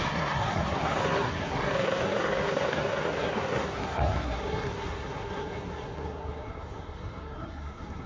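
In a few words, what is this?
truck engine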